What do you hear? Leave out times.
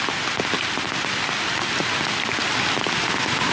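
Light rain and water drops pattering and dripping on surfaces, with many small separate drop ticks.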